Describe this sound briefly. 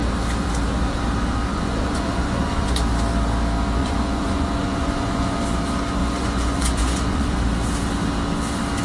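Tokyo Metro Marunouchi Line 2000-series train standing at the platform, humming steadily while stationary: a constant low rumble with a steady low tone and a fainter higher one.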